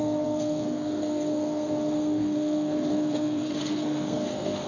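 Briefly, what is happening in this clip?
CNC router machinery and its dust extraction running in a woodworking shop: a steady machine hum with a low tone and a higher tone held constant throughout.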